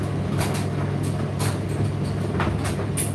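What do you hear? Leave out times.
Indesit IDC8T3 condenser tumble dryer running mid-cycle: a steady motor and fan hum with irregular clicks and knocks scattered through it.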